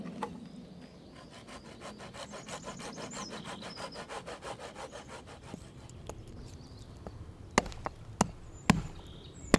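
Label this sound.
saw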